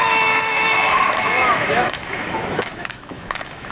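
A man's long shout held on one pitch, trailing off just under two seconds in, followed by a few scattered, sharp handclaps.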